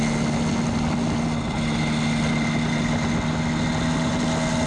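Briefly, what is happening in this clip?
RENNtech SLR racing kart's engine running at high revs.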